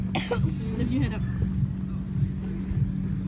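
Indoor soccer game in a large hall: players' short shouts and calls, with a sharp knock about half a second in, over a steady low hum.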